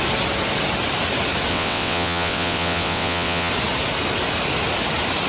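Waterfall pouring over a rock ledge into its plunge pool: a steady, even rush of falling water with no breaks.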